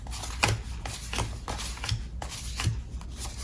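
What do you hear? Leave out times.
Basketball trading cards being flipped through one at a time by hand.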